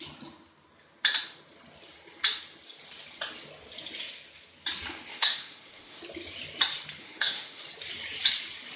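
Metal spatula scraping and knocking against a stainless steel wok, roughly once a second, as vegetables and tempe are stir-fried, over a hiss of food sizzling in the oil.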